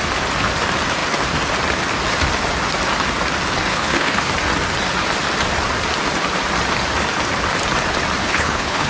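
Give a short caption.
Steady rain falling, an even hiss of drops.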